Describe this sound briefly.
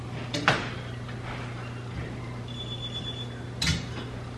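Cast-iron gas-range burner grates being lifted off the stove top and stacked on the counter: a series of sharp clanks and knocks, about seven spread out, over a steady low hum.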